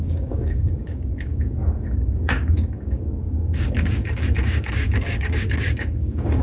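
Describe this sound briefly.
Trigger spray bottle spraying liquid degreaser onto a bicycle's rear cassette and derailleur.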